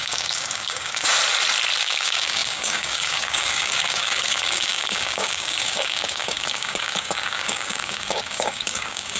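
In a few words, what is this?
frying food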